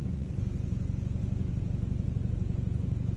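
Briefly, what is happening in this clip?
Hyundai Elantra's engine running through an aftermarket HKS dual-tip exhaust.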